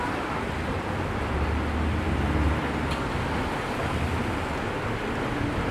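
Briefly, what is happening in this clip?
Steady downpour of rain with traffic passing on the wet road.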